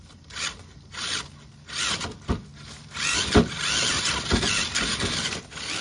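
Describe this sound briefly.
Axial SCX10 III RC rock crawler driven in short, irregular throttle bursts, its electric motor and gears whirring as it works its way over tall sticks.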